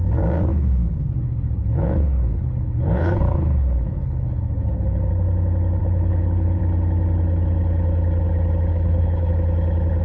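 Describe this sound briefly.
2014 Ram 1500's 5.7-litre Hemi V8, heard at the exhaust tip, idling steadily just after a cold start at 26 degrees.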